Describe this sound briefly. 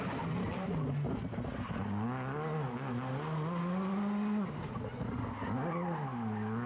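Škoda Fabia R5 rally car's turbocharged 1.6-litre four-cylinder engine revving hard and dropping back again and again through tight turns, its pitch rising and falling with each corner and gear change, with tyres squealing and skidding on the asphalt.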